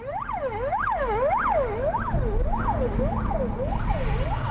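Police car siren wailing in a fast up-and-down sweep, a little less than twice a second, over a low rumble of traffic.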